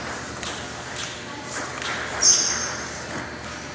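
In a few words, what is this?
table tennis ball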